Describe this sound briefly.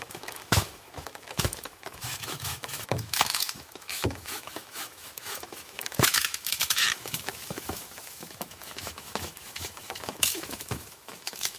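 Damp sticks and twigs being snapped and handled for firewood: irregular sharp cracks and knocks, with a few short crinkly rustling stretches.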